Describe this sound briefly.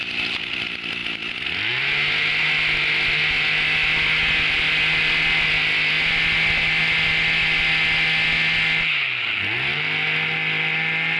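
Hitachi FCG 21EA 21cc two-stroke brush-cutter engine revving up to high speed and held there.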